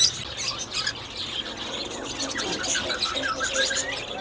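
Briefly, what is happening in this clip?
Caged cockatiels and other small parrots chirping, many short, sharp calls overlapping.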